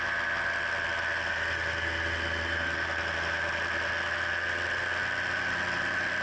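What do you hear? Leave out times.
Paramotor engine and propeller running steadily in flight, a constant high whine over the engine drone.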